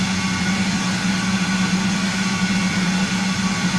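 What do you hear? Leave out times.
Late-1940s Gordon Major cylinder vacuum cleaner running steadily, a low motor hum with a high whine above it, while its brush nozzle is worked over carpet.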